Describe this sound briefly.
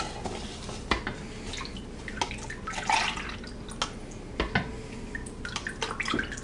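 A plastic measuring cup scooping a milk mixture from a stainless steel bowl and pouring it into a plastic cup. There are splashes and trickling, and light knocks as the cup touches the bowl.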